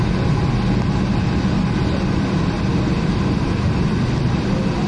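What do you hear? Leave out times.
Cabin noise inside a moving electric train: an even rumble of the running train with a steady low hum underneath.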